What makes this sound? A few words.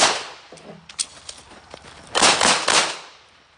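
handgun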